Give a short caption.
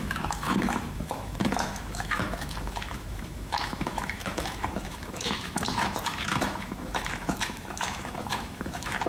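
A dog chewing crunchy raw carrot.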